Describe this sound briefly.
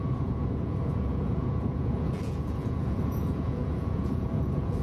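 Siemens Mireo class 463 electric multiple unit running at speed, heard from inside the train: a steady rumble of wheels on the track overlaid by the thin whine of the traction drive.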